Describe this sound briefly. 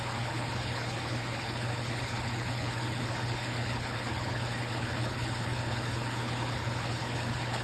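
A small motor running steadily: a low hum under an even hiss.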